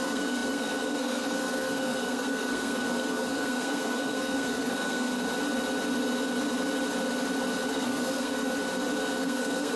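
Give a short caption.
Canister shop vacuum running steadily with a constant high whine as its hose is drawn along the warehouse ceiling trusses, sucking up dust.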